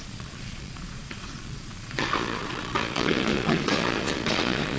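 A tennis ball bouncing repeatedly on an indoor hard court, a run of sharp bounces starting about one and a half seconds in. Fainter ball knocks come from neighbouring courts before that.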